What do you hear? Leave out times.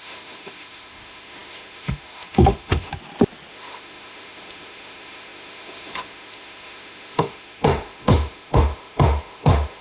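Axe blows on wood, chopping.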